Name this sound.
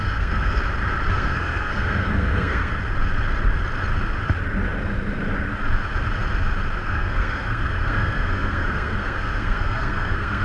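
wind noise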